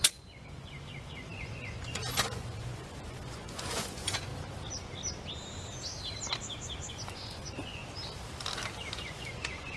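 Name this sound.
farm jack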